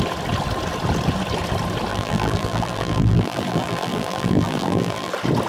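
Water running and splashing steadily, an even hiss, with three low thumps in the second half. The sound stops suddenly at the end.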